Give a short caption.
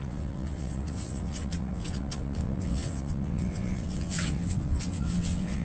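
A sheet of paper being handled and folded, with scattered crinkles and creasing rustles at irregular moments over a steady low hum.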